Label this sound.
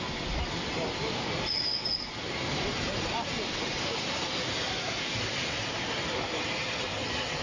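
steam train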